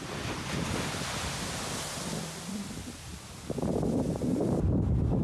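Steady hiss of distant surf washing on the beach, with wind. From about three seconds in, gusts of wind buffet the microphone in loud, irregular low rumbles.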